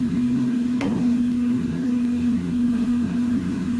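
A steady low mechanical hum, even in pitch throughout, with one light knock of a wooden spatula against the pan about a second in.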